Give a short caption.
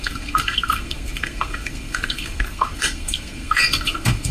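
Brewed coffee dripping from a paper filter in a pour-over cone into the mug below.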